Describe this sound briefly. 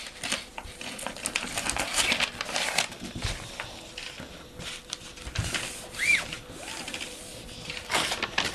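Brown paper pattern pieces being unfolded and shifted over cotton fabric on a table: irregular paper rustling with small taps and knocks.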